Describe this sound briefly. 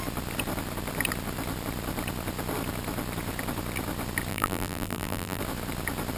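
Underwater ambience picked up by a GoPro in its waterproof housing on a riverbed.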